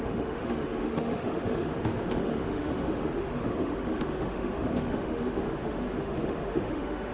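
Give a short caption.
Steady road and engine noise heard from inside a moving car's cabin, with a faint even hum and a few small ticks.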